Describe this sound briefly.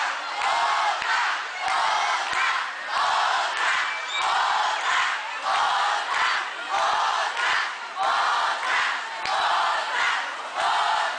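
Large concert crowd shouting a chant in unison.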